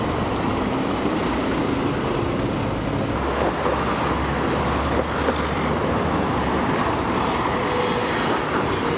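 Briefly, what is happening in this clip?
Steady city street traffic noise: cars, buses and Sirio trams going by.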